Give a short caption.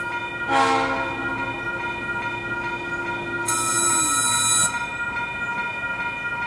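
Train horn sounding for a grade crossing.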